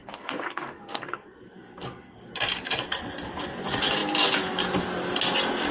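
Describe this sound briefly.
Metal roller chain clinking and rattling as it is worked by hand onto a motorcycle's rear sprocket.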